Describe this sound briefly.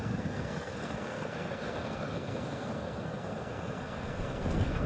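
Wind-driven lake waves breaking and washing up a pebble beach in a steady surf wash, with wind buffeting the microphone.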